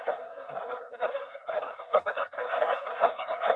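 Thin, rushing outdoor noise from the soundtrack of a horse-and-cart video clip played over a video call, with a few sharp knocks, one clear one about halfway through, as a draught horse pulls a cart along a woodland track.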